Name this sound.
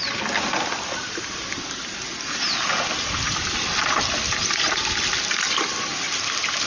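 birds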